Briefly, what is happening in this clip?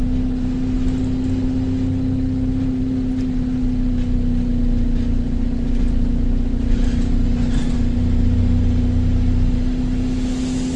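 Stagecoach London double-decker bus engine heard from the upper deck.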